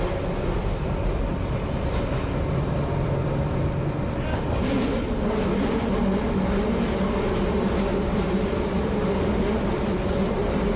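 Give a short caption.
Electric commuter train running, heard from inside the driver's cab: the steady rumble of wheels on rail and running gear, with pitched hums that shift as it goes.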